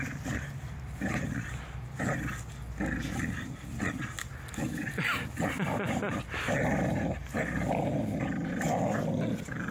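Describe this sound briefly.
American Bully dogs growling almost without a break as they pull and shake a rope in a tug-of-war.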